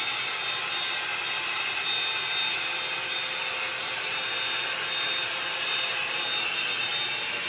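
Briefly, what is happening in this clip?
Bed Head Blow Out Freak hot-air drying brush running steadily on its high setting: a rush of blown air with a thin high motor whine, as the bristles drag through the hair.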